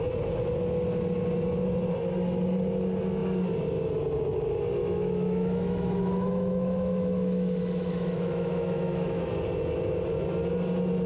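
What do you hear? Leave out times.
Electric motor and propeller of a small FPV model aircraft in flight, running on a low battery: a steady whine whose pitch sags and recovers a few times, over wind rush.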